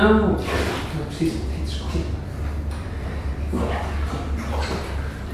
Rádio Zero, IST, Lisboa... shoveling water after the flood
Shovelling water out of the area where Rádio Zero new studios will be, after a big day of rain has siped inside the building.
Olympus LS-5